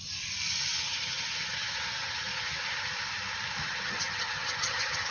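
A pepper-and-poppy-seed-marinated seer fish steak goes into hot oil in a frying pan and starts sizzling at once; the sizzle holds steady, with crackling pops joining from about four seconds in.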